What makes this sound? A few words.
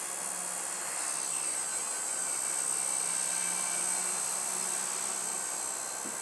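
RC helicopter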